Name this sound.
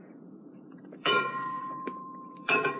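microwave door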